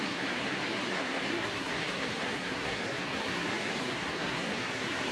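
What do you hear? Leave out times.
Long freight train of covered bogie hopper wagons rolling past with steady wheel-and-rail noise.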